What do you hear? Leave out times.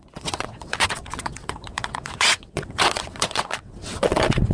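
Cordless impact driver backing screws out of a dehumidifier's plastic control panel and circuit board, running in short bursts of rapid hammering, with sharp clicks and clatter of plastic parts and screws in between.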